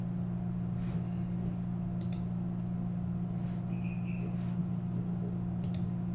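Steady low electrical hum with a few faint computer mouse clicks.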